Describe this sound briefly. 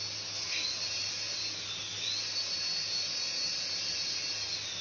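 Small electric rotor motors of a toy RC coaxial helicopter whining steadily while it hovers.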